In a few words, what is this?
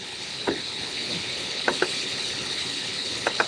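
machine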